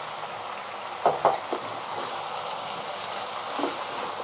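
Chicken keema and boiled macaroni sizzling steadily in a frying pan over a medium flame while a wooden spatula stirs them, with a few brief stirring sounds about a second in and near the end.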